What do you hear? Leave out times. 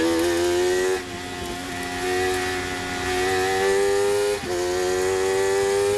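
Honda CBR1000RR inline-four motorcycle engine of a Spire GT3 sports racer, heard onboard, revving hard through a run of upshifts: the pitch climbs.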